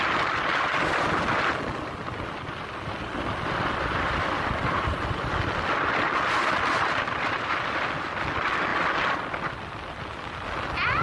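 Wind buffeting the microphone of a moving vehicle's camera, coming in gusts over steady road noise.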